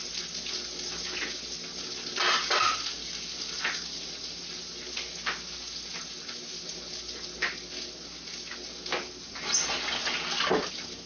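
Sausages frying in hot oil in a frying pan, sizzling steadily. A few sharp knocks break in, the loudest pair about two seconds in and more near the end.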